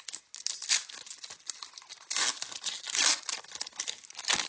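Foil wrapper of an Upper Deck hockey card pack being torn open and crinkled by hand: a run of crackles with a few louder rips partway through and near the end.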